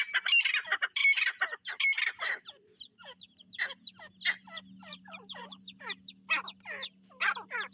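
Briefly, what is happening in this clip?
Grey francolin hen and chick calling.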